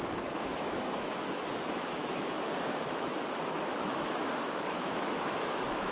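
Fast, pushy river current rushing over stones and around the wading angler: a steady water rush, briefly louder near the end.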